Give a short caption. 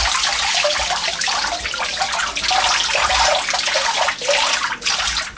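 Water pouring off a papermaking sieve just lifted out of a vat of wood-fibre pulp.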